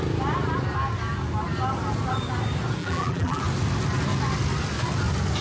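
Motorbike engines running at low speed, a steady low rumble, with people's voices talking throughout.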